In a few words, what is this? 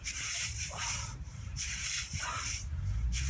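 exercise swings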